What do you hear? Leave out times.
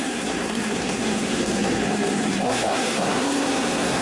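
Chinese 52cc two-stroke chainsaw with an 18-inch bar cutting through willow logs at high revs.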